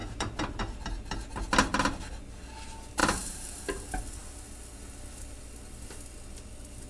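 Slotted spatula scraping and clicking against a nonstick frying pan as it works under a banana oatmeal pancake. The pancake is flipped with a loud sizzle about three seconds in, and a faint steady sizzle follows.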